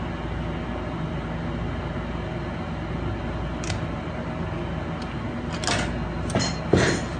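Small precision screwdriver clicking and tapping against a laptop's open case and the workbench: a couple of faint clicks, then several louder taps and scrapes in the last two seconds, over a steady room hum.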